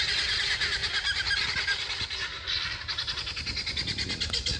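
Guinea fowl calling in a fast, rattling chatter of many repeated calls, the flock's noise slowly fading as the birds move off, then cut off suddenly near the end.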